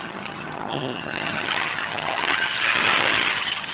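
Shallow river water splashing and sloshing as a wet fish sling is pulled and swished through it at the bank, swelling louder in the second half.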